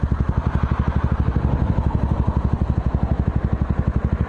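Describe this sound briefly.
125 cc single-cylinder motorcycle engine running, loud and close, with a rapid, even pulse.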